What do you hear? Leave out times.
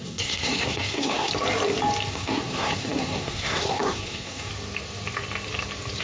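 Sliced onions sizzling in hot oil in an aluminium pressure cooker, frying toward golden brown, while a metal slotted spatula stirs them and clicks and scrapes against the pot.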